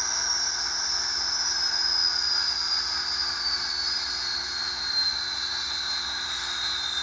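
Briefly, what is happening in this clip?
DCC sound decoder in an N-scale ScaleTrains Union Pacific GTEL model playing the gas-turbine shutdown sequence. A loud, hissing high-pitched turbine whine holds steady.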